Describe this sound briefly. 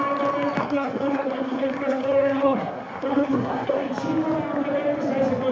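A man's voice talking, drawn out in long held sounds, over light outdoor background noise.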